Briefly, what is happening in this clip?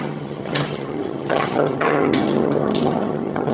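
Footsteps going down concrete stairs littered with broken glass and slate, shoes crunching and scraping on the shards and grit.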